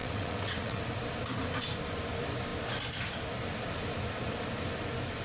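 Chicken soup with terung dayak boiling hard in an aluminium pot: a steady bubbling rush over a low hum, with a few short sharp pops or clinks scattered through it.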